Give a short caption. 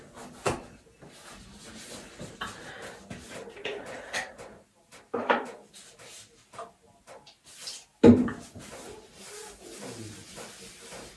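A makeup-remover wipe rubbing over a face, soft and quiet, with a few short knocks.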